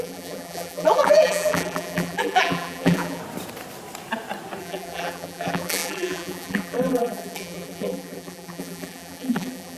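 Short bursts of people's voices, the loudest about a second in, with a sharp knock about two-thirds of the way through.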